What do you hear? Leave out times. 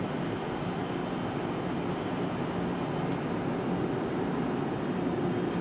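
Steady rush of engine and airflow noise on the flight deck of a Boeing 767-300ER climbing out after takeoff, with a low steady hum underneath.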